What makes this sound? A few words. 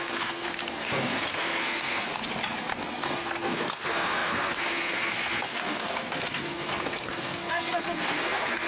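knife chopping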